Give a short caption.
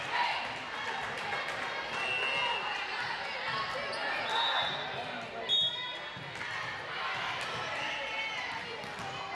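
Volleyball play in a gymnasium: the ball being struck and bouncing, the hits echoing around the large hall, with players calling and people talking throughout.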